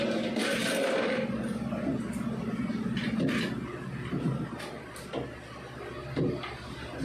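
Scraping and knocking of hardboard furniture panels as a mirror frame is handled and fitted onto a vanity cabinet: a longer scrape about a second in, then single knocks about once a second.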